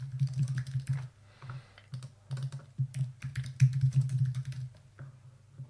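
Typing on a computer keyboard in quick bursts of keystrokes, with brief pauses between words.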